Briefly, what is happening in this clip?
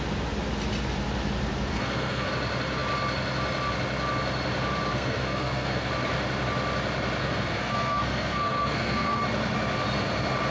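Diesel engine of a Caterpillar hydraulic excavator running steadily while it works.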